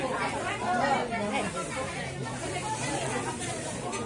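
Indistinct chatter of several people talking at once, low in level.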